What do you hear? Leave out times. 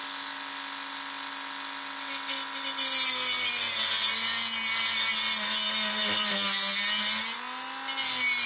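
Handheld rotary tool with a thin cut-off disc grinding the tip of a steel screwdriver bit, shaping it into a triangular driver bit. The motor whines steadily, its pitch sagging and wobbling as the disc bears on the metal.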